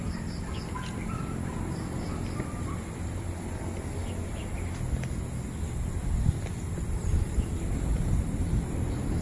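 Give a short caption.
Outdoor rural ambience with scattered bird calls.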